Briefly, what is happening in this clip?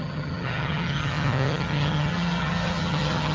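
Drag-racing cars launching off the line. The engines rumble low.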